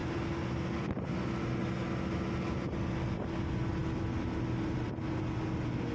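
Truck's engine running steadily at highway speed, heard from inside the cab: a constant hum under road and wind noise.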